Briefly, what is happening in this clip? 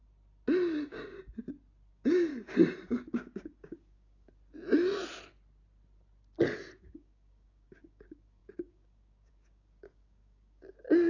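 A man sobbing: about five short bursts of crying with gasping breaths, separated by silent pauses.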